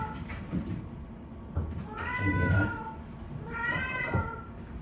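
Turkish Van kitten meowing repeatedly: one meow tails off just as the sound begins, then two more follow about a second and a half apart, each rising and then falling in pitch.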